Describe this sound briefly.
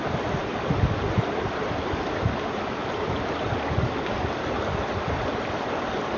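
Shallow creek water rushing and rippling over stones in a steady wash, with irregular low rumbles underneath.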